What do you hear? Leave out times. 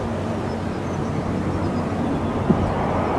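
Jet engine noise of an Airbus A321 airliner on landing approach.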